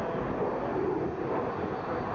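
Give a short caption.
Steady rushing jet noise from a formation of BAE Hawk T1 jet trainers flying over in a display.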